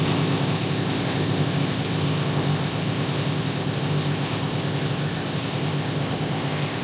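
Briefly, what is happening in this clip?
Helicopter engine and rotor in flight, heard from inside the cabin: a loud, steady drone with a strong low hum.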